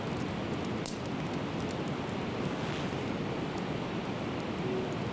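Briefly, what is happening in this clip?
Wood campfire burning: a steady hiss with scattered sharp pops.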